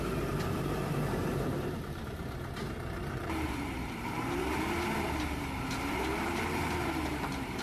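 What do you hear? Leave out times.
Diesel engines of a dump truck and a mini excavator running steadily.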